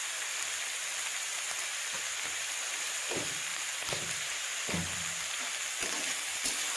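Sliced mixed vegetables sizzling steadily in a hot wok. From about three seconds in, a metal spatula scrapes and knocks against the pan a few times as they are stirred.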